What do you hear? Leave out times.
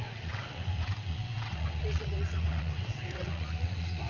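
A horse cantering across grass turf, its hoofbeats faint and dull under a steady low rumble, with distant voices talking.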